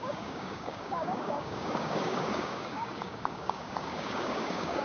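Steady wind and small waves washing on a sandy shore, with faint far-off voices about a second in and two light clicks a little past the middle.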